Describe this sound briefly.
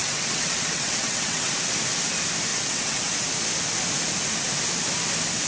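Steady loud machine noise from a robot-tended CNC lathe cell on a factory floor.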